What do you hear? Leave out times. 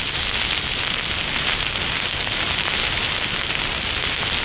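Goat meat frying on a hot rock over a wood fire: a steady sizzle full of small pops.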